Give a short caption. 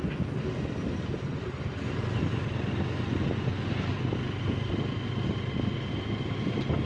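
Motorcycle engine running under way, with wind buffeting the microphone. A faint whine rises in pitch several times as the bike gathers speed.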